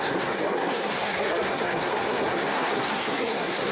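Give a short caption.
Model freight train running past close by, its wheels clicking and clattering steadily along the track.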